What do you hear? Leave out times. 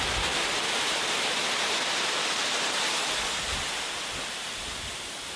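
Small waves breaking and washing up a sandy beach.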